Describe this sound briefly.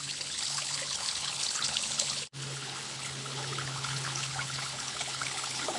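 Water pouring and dribbling from a pot through a plastic colander and splashing onto wet rocks as boiled beef is drained, with small splashes and drips.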